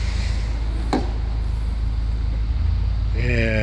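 A single sharp click about a second in as the rear barn-door latch of a 2015 MINI Cooper Clubman releases and the door swings open, over a steady low hum.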